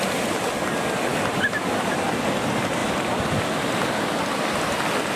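Ocean surf breaking and washing up the beach, a steady rush of water.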